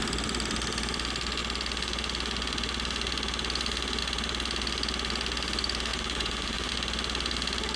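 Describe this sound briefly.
A film projector running steadily.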